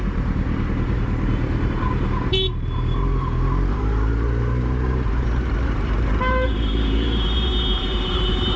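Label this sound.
motorcycle engine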